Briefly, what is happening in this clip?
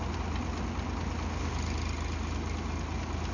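Tractor-driven paddy threshing machine running steadily, the engine's low hum under the machine's rattle.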